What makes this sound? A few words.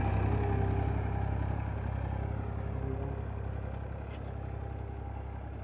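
tractor engine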